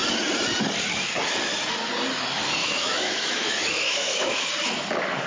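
Radio-controlled monster trucks racing on a concrete floor: electric motors whining, rising and falling in pitch with the throttle, over a steady hiss from the tyres and drivetrains, with several sharp knocks along the way.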